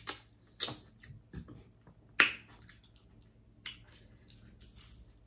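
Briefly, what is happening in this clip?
Mouth noises of someone eating a seafood boil: a few sharp wet clicks and smacks.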